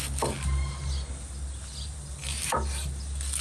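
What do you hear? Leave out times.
Chef's knife chopping bell peppers on a wooden cutting board.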